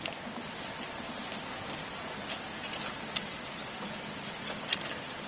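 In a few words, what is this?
painting tools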